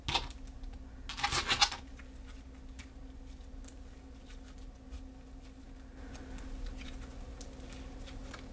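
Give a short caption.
Butter slime made from white slime and Daiso clay being squished and stretched by hand, giving off scattered small pops and crackles from trapped air.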